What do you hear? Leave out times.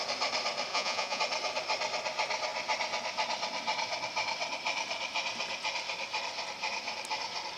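Model freight train running along the layout track, a steady rolling noise that slowly fades as the train moves away.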